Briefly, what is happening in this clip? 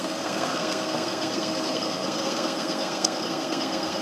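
Steady whir of a desktop PC's cooling fans and power supply running, with a constant hum of several tones.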